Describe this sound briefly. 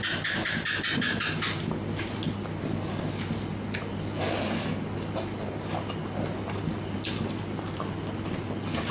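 Hand-eating sounds: fingers mashing and mixing rice with pork curry on a steel plate.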